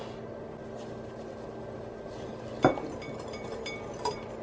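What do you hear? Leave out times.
Electric hand mixer whipping egg whites into meringue in a glass bowl.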